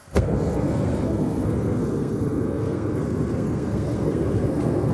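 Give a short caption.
Propane burner of a Devil Forge melting furnace.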